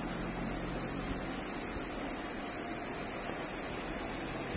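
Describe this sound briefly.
Outdoor ambience: a steady high-pitched hiss.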